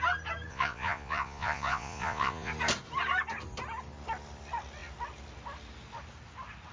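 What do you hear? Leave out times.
Racing sighthounds yelping and barking in quick, excited succession in the starting boxes.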